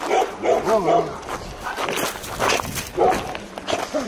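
Shelter dogs barking a few short times, with footsteps on the dirt yard.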